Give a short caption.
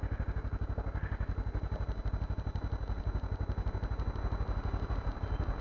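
Motorcycle engine idling steadily at a standstill, an even low throb.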